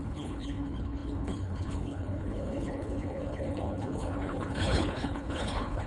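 Small birds chirping in short, high, falling notes over a steady low hum, with a louder burst of rustling noise about four and a half seconds in.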